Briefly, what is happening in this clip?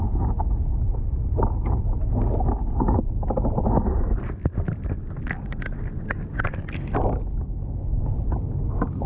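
Water sloshing and splashing around a microphone held half under the surface in a keep net of fish, over a steady low rumble.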